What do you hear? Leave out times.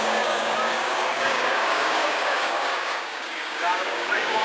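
A pack of dirt-track stock cars racing, their engines revving up and down as they run the oval.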